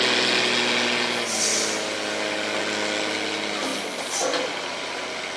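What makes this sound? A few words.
truck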